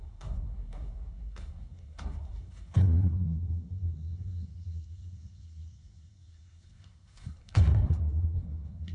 jumping in empty dumpster sounds metallic echoes
I jumped inside an empty dumpster because it sounded cool. I hope you agree!